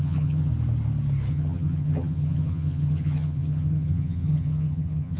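Off-road vehicle engine running steadily at low revs while crawling a rocky trail: a deep, even rumble, with a few faint ticks over it.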